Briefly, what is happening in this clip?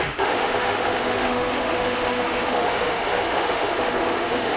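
Immersion blender running in a stainless steel bowl of lemon cream, blending in cold butter.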